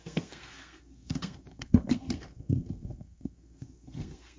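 Small printed foil sachets crinkling and tapping as they are handled and set into a plastic bowl: scattered short rustles and clicks, the sharpest about two seconds in.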